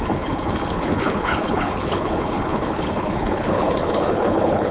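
Small homemade engine running with a rapid, steady clatter that shakes the bench during a vibration test.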